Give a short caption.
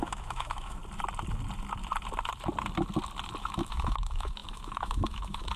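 Muffled underwater sound from a camera held below the surface: low, constant rumbling water movement with many small irregular clicks and crackles.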